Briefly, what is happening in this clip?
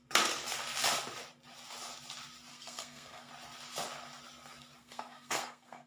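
Bubble-wrap and plastic packaging being handled and pulled open by hand.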